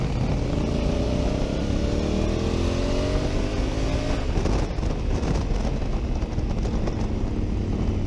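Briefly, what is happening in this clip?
Honda Africa Twin's parallel-twin engine running at road speed, with wind noise.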